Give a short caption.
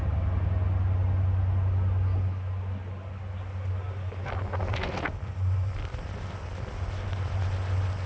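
Car ferry's engines droning steadily with a deep, even hum, heard from the open deck with wind on the microphone.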